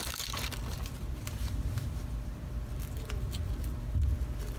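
Hands handling small toy pieces and plastic packaging: a brief crinkling rustle at the start, then faint clicks and handling noises, with a soft bump about four seconds in.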